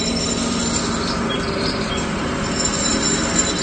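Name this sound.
truck engine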